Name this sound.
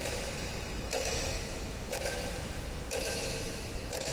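ticking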